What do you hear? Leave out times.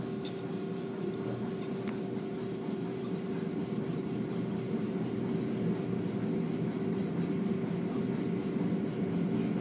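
Automatic car wash.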